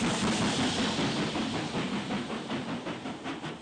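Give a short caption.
LMS Black Five steam locomotive working hard, its exhaust beating in a rapid, even rhythm that builds from faint to loud as it comes close.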